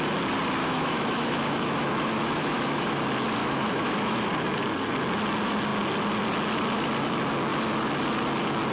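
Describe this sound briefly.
Tamiya Wild Willy 2 RC truck driving: its motor and geared drivetrain whine steadily under a constant rolling and wind noise, with the pitch shifting a few times as the speed changes.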